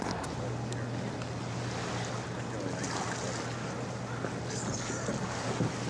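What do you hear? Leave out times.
Outdoor street ambience: a steady low rumble of traffic and wind with a few handling clicks.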